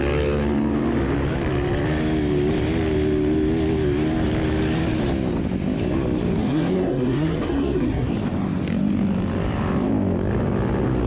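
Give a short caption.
Dirt bike engine heard from onboard while riding a motocross track, its pitch rising and falling again and again as the rider opens and closes the throttle through the corners. A steady rush of wind and track noise runs underneath.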